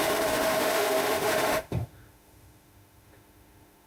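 Ashford drum carder being hand-cranked, its carding cloth drum turning and brushing through fibre with a steady whirring, rubbing sound. The sound cuts off suddenly about one and a half seconds in, with one small click after it.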